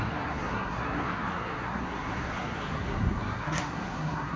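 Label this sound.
street ambience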